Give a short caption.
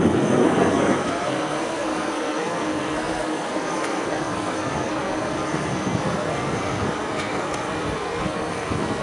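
ICE 3 high-speed electric train alongside the platform.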